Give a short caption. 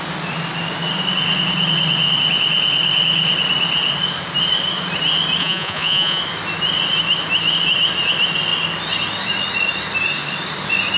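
Axial SCX10 Honcho radio-controlled crawler driving through a shallow stream. Its electric motor gives a high whine that starts and stops with the throttle and grows louder as the truck comes near.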